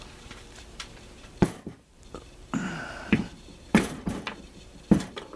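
A few sharp knocks and clinks of metal transmission parts, among them a planetary carrier, being handled and set down on a wooden workbench, the loudest cluster near the end.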